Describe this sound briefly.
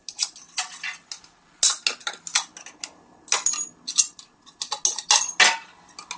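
Sheet metal being worked by hand with pliers, its edge bent back: scattered metallic clicks and clinks.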